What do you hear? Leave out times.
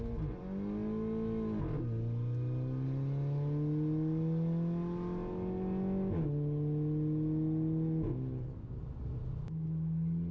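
Volkswagen Golf Mk6 GTI's turbocharged 2.0-litre four-cylinder, heard from inside the cabin, accelerating hard through the gears in several pulls. Its pitch climbs in each gear and drops sharply at each quick upshift.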